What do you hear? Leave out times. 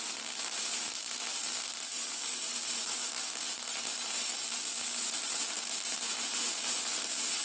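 Gas-shielded MIG welder arc running, a continuous crackling hiss as a weld bead is laid on a steel plate.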